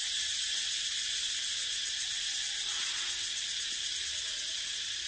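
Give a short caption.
A chorus of cicadas calling from the trees, a steady high-pitched buzzing drone that doesn't let up.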